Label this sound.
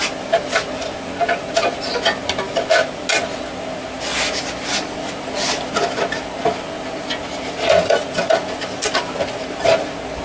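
handling noise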